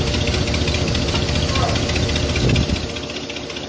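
An engine running with a steady low rumble, most likely the machine hoisting the engine. A short clunk comes near the three-second mark, and the rumble then drops in level.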